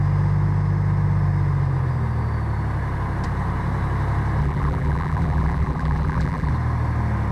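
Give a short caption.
Diesel engine of a heavy earthmoving machine running steadily, with a faint high whine.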